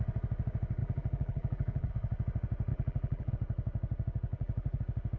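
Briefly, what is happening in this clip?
Honda CRF250 Rally's single-cylinder engine running on the move.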